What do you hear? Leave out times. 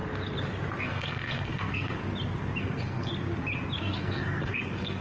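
Grey francolin chicks giving faint, short high peeps, scattered irregularly, over a steady low hum.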